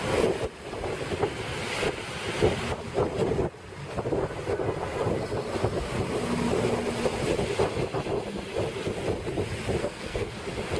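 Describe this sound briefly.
Wind buffeting the microphone over a steady rushing wash of outdoor street noise.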